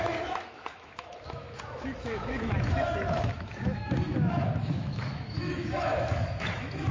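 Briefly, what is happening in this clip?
A basketball being dribbled on a sports-hall floor amid play, with players and onlookers calling out throughout, their voices and the ball impacts echoing in the hall.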